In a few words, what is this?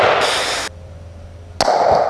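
rifle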